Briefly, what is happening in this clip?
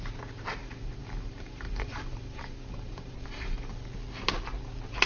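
A sheet of paper crinkling and rustling in the hands as it is folded and creased into a paper airplane, in scattered short crackles.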